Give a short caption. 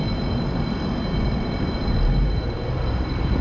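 Road traffic at a city intersection heard from a car waiting at a red light: cars passing across in front.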